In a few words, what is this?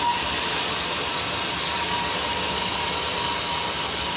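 sawmill saw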